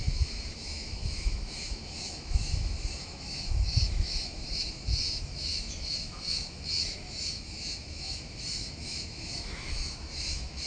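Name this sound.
insect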